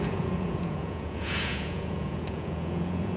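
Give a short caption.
City transit bus's engine and drivetrain running, heard from inside the passenger cabin as the bus drives.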